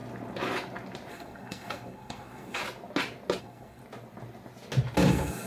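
Grated carrot being knocked and scraped off a cutting board into a pot: a few light taps and scrapes, then one louder knock with a short ring about four and a half seconds in.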